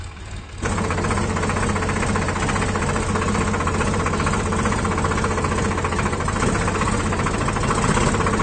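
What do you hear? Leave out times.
A Sonalika DI 42 RX tractor's diesel engine running steadily.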